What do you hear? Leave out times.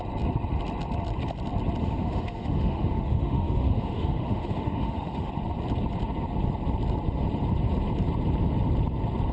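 Wind buffeting a bicycle-mounted action camera's microphone while riding along an asphalt road: a loud, steady, gusting rumble with road noise under it.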